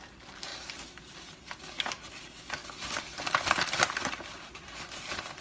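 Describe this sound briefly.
Plastic bag of all-purpose flour crinkling and rustling as it is handled, in irregular bursts.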